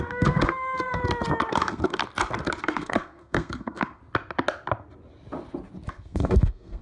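A high, drawn-out vocal sound that slowly rises in pitch and stops about two seconds in. It is followed by clicks, taps and rustling of a hand handling the phone close to its microphone, with a heavy thump near the end as the lens is covered.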